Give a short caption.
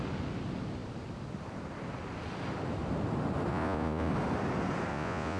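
Small sea waves breaking and washing up a sandy beach.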